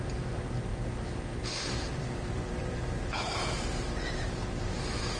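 A person sniffing sharply, about one and a half seconds in, then a longer breath a second and a half later, over low room tone.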